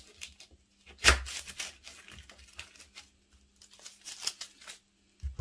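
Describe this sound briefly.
Kitchen knife cutting an onion on a plastic chopping board and its papery skin being pulled off: irregular sharp knocks of the blade on the board mixed with the tearing of the skin.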